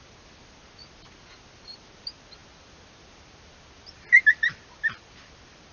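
An animal giving four short, loud calls in quick succession about four seconds in, each a brief pitched yelp, preceded by a few faint high chirps.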